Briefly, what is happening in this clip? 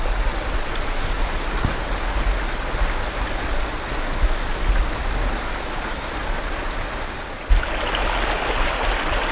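Steady outdoor rushing hiss, like running water or wind, with wind rumbling on the microphone.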